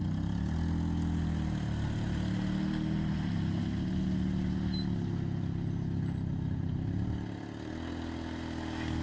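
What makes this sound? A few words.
pickup truck engine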